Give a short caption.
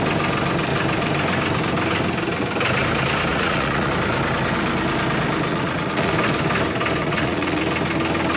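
A tractor engine idling steadily.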